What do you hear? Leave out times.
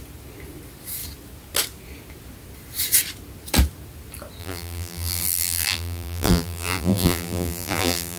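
Trading cards being flipped through by hand and laid down on a play mat: sparse, quiet snaps and clicks of card stock.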